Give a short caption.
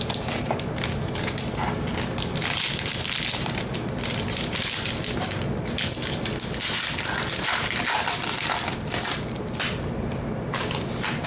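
Foil trading-card pack wrapper crinkling and crackling as it is handled and torn open.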